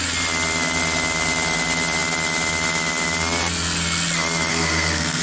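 DCK KRH20V-26 brushless cordless SDS rotary hammer hammer-drilling into a layered stone ledge, running steadily with a high whine. It eases briefly twice and stops abruptly near the end as the bit is pulled out.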